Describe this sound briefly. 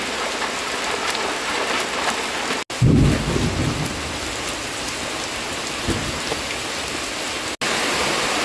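Heavy rain pouring onto a flooded road, a steady hiss of drops splashing into standing water that changes abruptly in level several times.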